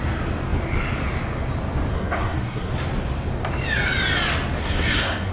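Maroon-bellied conures giving harsh, screeching calls: a couple of faint ones first, then two loud ones about three and a half and four and a half seconds in, with another starting at the very end. A single sharp click comes just before the loud calls.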